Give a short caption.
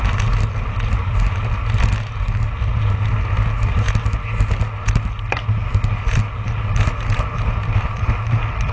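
Wind rushing over the microphone of a camera on a road bike at racing speed, a heavy low rumble, with scattered clicks and rattles from the bike and road.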